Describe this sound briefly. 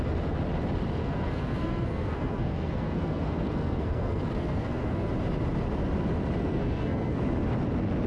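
Loud helicopter noise heard from inside the cabin with the door open.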